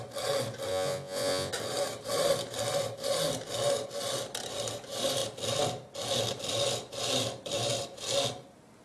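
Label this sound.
coping saw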